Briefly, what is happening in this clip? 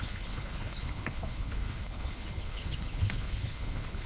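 Wind buffeting the microphone as a steady, uneven low rumble, with a few faint high chirps and light clicks.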